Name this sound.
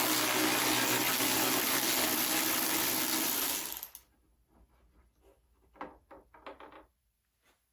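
cordless drill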